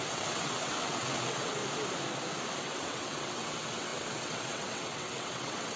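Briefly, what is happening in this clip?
Heavy rain pouring down steadily, a loud, even hiss of a downpour.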